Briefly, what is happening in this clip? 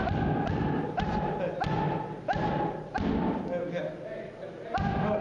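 Boxing gloves striking a trainer's focus mitts in short combinations, about a dozen sharp smacks in groups of one to three, with a voice between the strikes.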